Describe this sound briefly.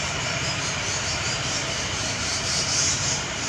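Steady outdoor background noise with a low hum underneath, unchanging throughout, with brief hissy patches in the upper range late on.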